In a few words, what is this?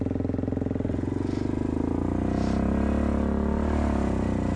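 ATV engine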